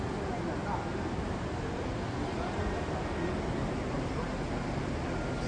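Indistinct, distant talk between two men, a mechanic explaining to a customer, over a steady low rumble of workshop background noise.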